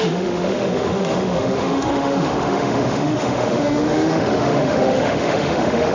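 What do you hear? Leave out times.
Engines of several lightning sprint cars running on the dirt oval, their overlapping engine notes wavering up and down in pitch.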